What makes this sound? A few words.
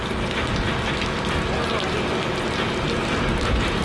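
birds, water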